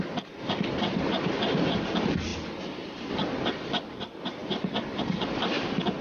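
Pen scratching on paper in quick, short repeated strokes, several a second, as cross-hatching lines are drawn. A single louder tap comes about two and a half seconds in.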